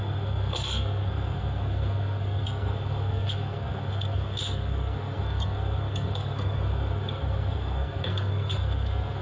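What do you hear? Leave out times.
Steel transmission clutch plates clinking and scraping against each other and the metal case as they are handled and set into place, in scattered irregular clicks. A steady low hum runs underneath.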